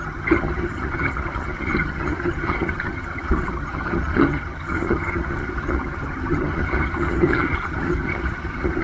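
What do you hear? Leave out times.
Water rushing and splashing along the hull of a DS16 sailboat under sail, with wind buffeting the camera microphone.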